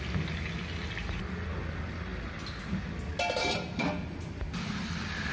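A stainless steel lid clatters against a pan of fish for a moment about three seconds in, with a short metallic ring, over a low steady hiss.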